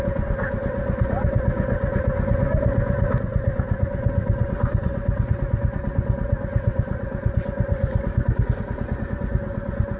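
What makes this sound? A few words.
motorcycle engine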